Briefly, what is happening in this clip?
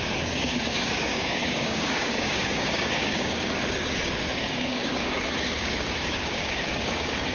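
Indian Railways passenger train's coaches running past at speed: a steady, loud noise of steel wheels on the rails.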